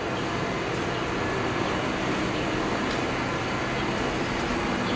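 A vehicle running steadily: an even engine drone under continuous road-type noise, with no sudden events.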